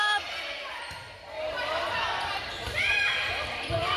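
Volleyball rally on a hardwood gym court: a loud shout at the very start, then a background of voices with dull thumps of the ball being played near the end.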